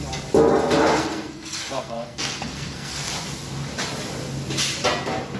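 Indistinct voices talking, over a steady low hum.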